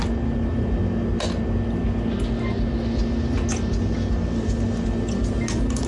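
Shrimp and crab shells cracking and being peeled by hand, heard as scattered sharp clicks and cracks, the loudest a little under one and a half seconds in, over a steady low hum.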